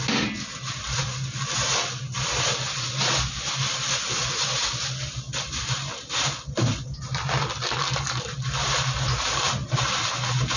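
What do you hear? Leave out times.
Thin plastic bag rustling and crinkling as it is pulled over a bundle and knotted, with many sharp crackles.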